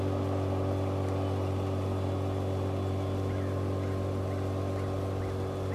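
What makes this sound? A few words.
boat motor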